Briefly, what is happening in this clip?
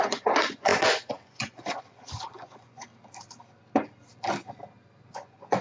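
Plastic and cardboard packaging of a trading-card hobby box being handled and opened, with irregular crinkling, rustling and small clicks in uneven bursts.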